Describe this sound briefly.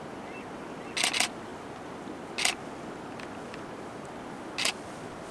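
Shutter and mirror of a Canon crop-sensor DSLR firing.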